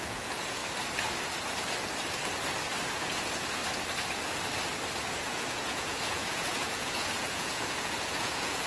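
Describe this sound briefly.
Hail and heavy rain falling on corrugated metal roof sheets: a steady, dense downpour noise with scattered sharper ticks.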